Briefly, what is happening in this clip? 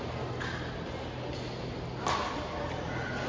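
Badminton rally.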